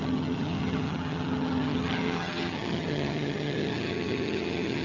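Honda single-cylinder ATV engine running under throttle close by. The revs climb and hold, drop sharply about three seconds in, then climb back and hold again.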